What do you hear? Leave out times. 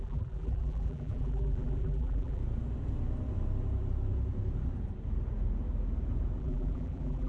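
Mercedes-Benz Actros truck's diesel engine running steadily while driving on a snow-packed street, heard from inside the cab as a low rumble.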